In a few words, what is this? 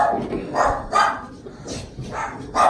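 dog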